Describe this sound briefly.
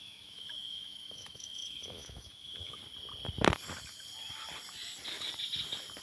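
Steady chorus of insects.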